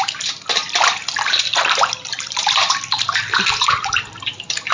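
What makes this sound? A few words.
water splashing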